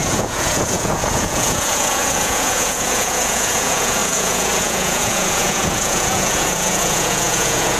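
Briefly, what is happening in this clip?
Helicopter lifting off from the pad and climbing away, its rotor and engine running steadily at full power.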